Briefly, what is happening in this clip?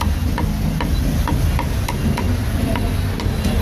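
Cleaver chopping roast meat on a chopping block.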